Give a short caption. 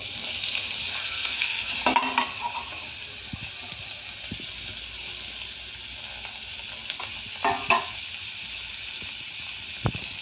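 Chopped onion, garlic and tomato hitting hot oil in a kadhai.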